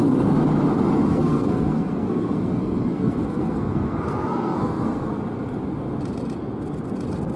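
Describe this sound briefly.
Road traffic noise.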